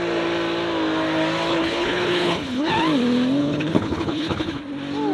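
Drift car sliding sideways under power, its engine held at high, steady revs over the noise of spinning tyres. A little under two and a half seconds in, the revs drop and climb again, then rise and fall unevenly for the rest of the slide.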